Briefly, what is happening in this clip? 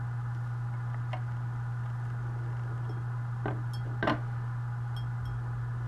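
Steady background hum, with three light taps and knocks from a brush and paper swatch card being handled on a desk.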